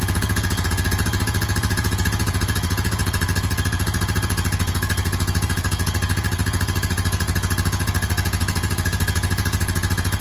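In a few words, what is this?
ATV engine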